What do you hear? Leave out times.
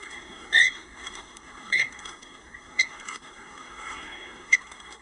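Carpenter's hand brace being cranked to bore an auger bit into a log.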